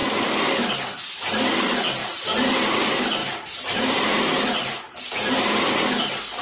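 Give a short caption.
Wagner Control Pro 250R airless paint sprayer running: a loud spray hiss pulsing in an even rhythm from the pump, with brief breaks.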